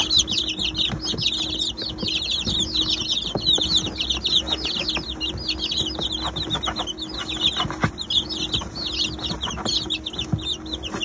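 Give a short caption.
A brood of 19-day-old chicks peeping continuously in a dense chorus of high chirps, with many quick taps of beaks pecking at feed and bedding.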